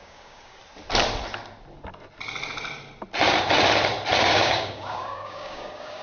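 Electric gel blaster firing full-auto bursts with a rapid rattle: a short burst about a second in, then two longer, louder bursts around three and a half and four and a half seconds in.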